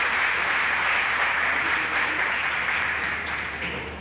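Audience applauding, loud at first and dying down near the end.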